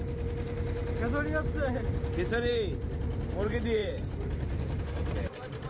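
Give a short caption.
Boat engine running steadily with a low rumble, with short bits of voices over it.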